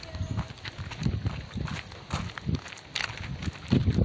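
Irregular soft thumps and rubbing noise from a handheld phone being jostled while walking, with faint voices in the background.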